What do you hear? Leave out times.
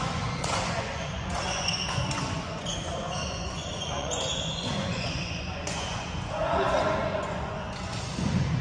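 A badminton rally in a large, echoing sports hall: rackets strike the shuttlecock with sharp pops at irregular intervals, and shoes squeak on the court floor.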